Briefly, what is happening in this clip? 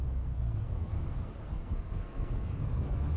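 Low, continuous rumble of motor vehicle engines in street traffic, with a steady engine drone that shifts in pitch a few times.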